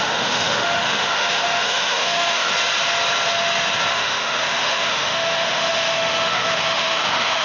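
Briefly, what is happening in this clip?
Boeing 777-300ER's twin GE90-115B turbofans spooling up to takeoff thrust as the jet starts its takeoff roll.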